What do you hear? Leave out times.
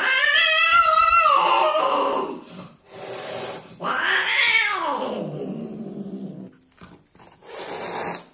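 Mating cats caterwauling: three long, wavering yowls, the last one falling in pitch.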